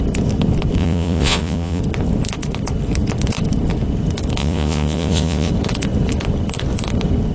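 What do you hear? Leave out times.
Wood fire burning: a steady low rumble of flame with frequent, irregular sharp crackles and pops from the burning wood.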